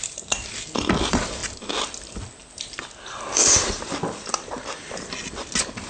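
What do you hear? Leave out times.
Close-miked chewing and crunching of mouthfuls of rice with sardines in soy sauce and quail eggs in sambal, eaten by hand, with wet mouth clicks; it is irregular.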